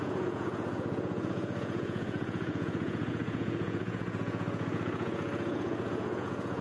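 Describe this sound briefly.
Power tiller's single-cylinder diesel engine running steadily as the tiller is driven back and forth over spread rice paddy to thresh the grain.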